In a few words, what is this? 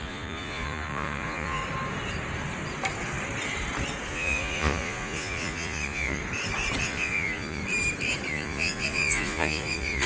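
bird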